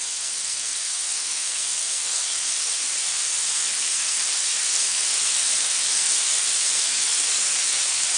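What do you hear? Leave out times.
Violet noise: a steady, high-pitched hiss whose loudness climbs toward the highest pitches, with almost nothing in the bass.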